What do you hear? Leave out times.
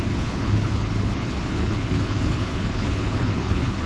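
Airliner cabin noise from inside the cabin.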